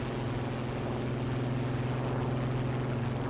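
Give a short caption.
Propeller aircraft's piston engine droning steadily in flight, a low, even hum with a few overtones over a rushing noise.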